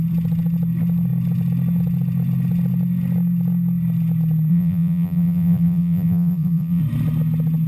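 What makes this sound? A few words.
motorcycle engine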